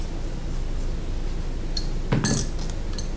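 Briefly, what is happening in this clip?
Scattered small clicks and clinks of a hex screwdriver, aluminium standoffs and carbon-fibre frame plates being handled while screws are driven in.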